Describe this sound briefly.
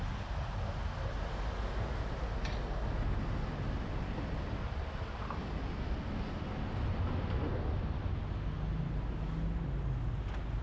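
Wind rushing over a helmet-mounted action camera while cycling, over a steady low rumble of city street traffic.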